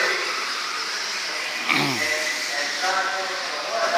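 Electric 1/10-scale stock-class RC buggies running on a dirt track, their motors whining and changing pitch over a steady hiss. About two seconds in, one motor's whine drops steeply in pitch as a car slows.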